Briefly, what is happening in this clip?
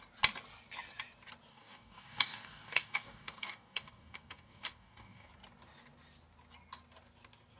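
Irregular clicks, taps and rattles of cables, plastic connectors and sheet-metal parts being pushed and fitted by hand inside an open desktop computer case, with a few busier clusters of clatter.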